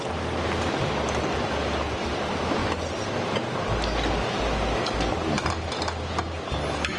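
Metal utensils clinking now and then against bowls and a steel hot pot, over a loud steady hiss like rain.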